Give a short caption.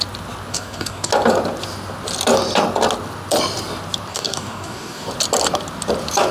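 Hand deburring of a cut copper refrigerant line.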